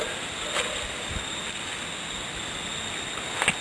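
Steady outdoor background hiss, with a few faint light clicks and rustles of hands working a braided cord around a rolled wool blanket.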